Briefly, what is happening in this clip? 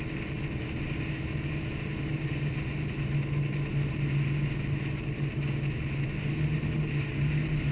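Engines of a Motion Powerboats 43GT catamaran, heard from the bow.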